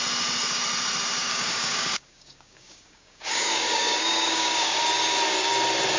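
Steady whirring machine noise with a low hum. Just after one and a half seconds in it drops out for about a second, then a louder whir with a high steady tone resumes.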